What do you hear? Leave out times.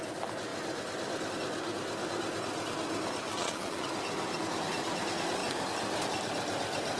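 1965 Bedford J5L tip truck's six-cylinder petrol engine running as the truck pulls up, which the owner says appears to be missing on one cylinder.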